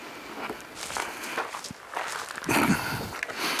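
Footsteps on dirt and gravel with light rustling and handling noises, and a brief muffled voice-like sound about three seconds in.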